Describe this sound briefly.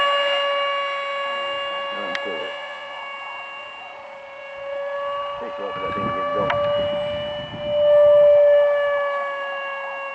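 Hobbyking Sonic 64's 64 mm electric ducted fan whining at a steady high pitch just after a hand launch.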